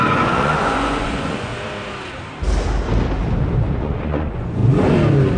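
Car engine revving and racing past, with a deep booming rumble that comes in suddenly about two and a half seconds in and a second surge near the end.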